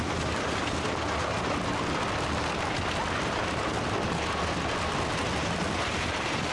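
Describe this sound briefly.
Grizzly wooden roller coaster train running at speed, its wheels making a dense, steady clatter on the track, mixed with wind rushing over the microphone.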